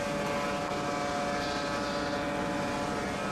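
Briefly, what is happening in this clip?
A motor running steadily: an even drone of several held tones over a hiss, with no rise or fall.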